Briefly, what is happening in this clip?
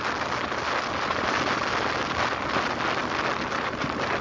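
Steady road noise from a moving vehicle: tyres hissing on asphalt with wind on the microphone, an even hiss that holds at one level throughout.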